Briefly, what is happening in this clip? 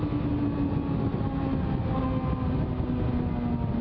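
Yamaha FZ6 inline-four engine under heavy wind rush, its pitch falling steadily as the motorcycle slows down from highway speed.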